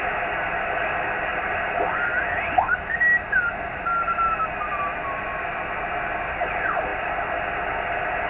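Amateur radio receiver playing an amateur satellite downlink: steady hiss with thin whistling carrier tones that slide in pitch, one rising about one and a half seconds in, another falling slowly over the next few seconds, and a quick sweep near the end.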